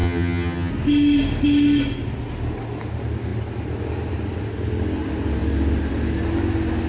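Steady low rumble of a motor vehicle, with two short, loud honks close together about a second in.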